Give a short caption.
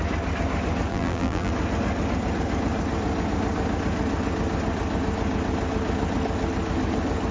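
Tractor diesel engine running steadily with a rapid, even throb, driving a hydraulic log splitter through its hoses.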